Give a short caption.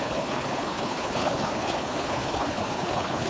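Steady rushing of a fast, rocky mountain stream.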